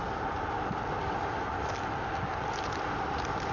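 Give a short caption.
Road ambience with indistinct voices and a car driving past.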